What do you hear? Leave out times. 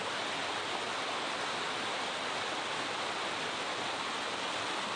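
Stream water rushing, a loud, even rush with no breaks.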